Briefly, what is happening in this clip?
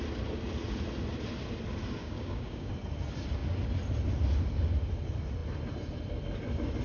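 Freight train passing.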